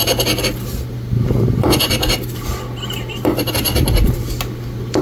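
A large metal coin scratching the coating off a paper lottery scratch ticket in short bursts of strokes, with a few sharp clicks between them.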